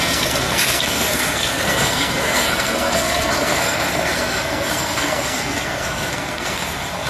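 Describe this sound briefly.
Steel wheels of a hand-pushed railway push trolley rolling steadily along the rails.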